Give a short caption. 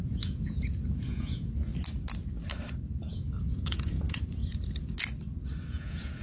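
Grilled crab's shell being broken and picked apart by fingers: an irregular scatter of sharp cracks and clicks, over a steady low rumble.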